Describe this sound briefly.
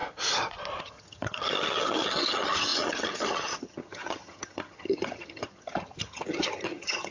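Close-up eating sounds: chewing and crunching of kimchi and seasoned lettuce.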